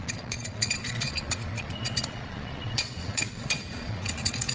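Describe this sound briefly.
A hammer striking a spanner wrench set on the lock nut of a 10,000 psi bladder accumulator's oil port, working the nut loose.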